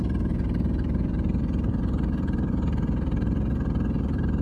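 Boat engine running steadily, a low, even hum with a rapid pulse.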